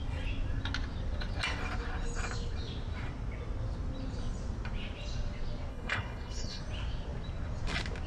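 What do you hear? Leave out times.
Small birds chirping in the background, with a few sharp clicks.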